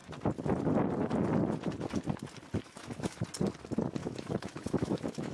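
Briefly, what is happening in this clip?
Downhill mountain bike descending rough dirt singletrack: wind buffeting the microphone over tyres on dirt and loose stones, with frequent sharp rattling knocks as the bike jolts over the rough ground.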